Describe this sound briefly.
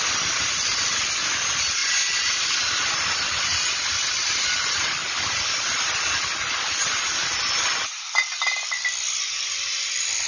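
Angle grinder with an abrasive cutting disc slicing through the thin steel of an empty refrigerant cylinder, a loud, steady grinding noise.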